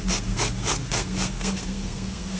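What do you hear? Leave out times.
Graphite pencil scratching on sketchbook paper in many short, quick strokes, the light hatching of fur, over a low steady hum.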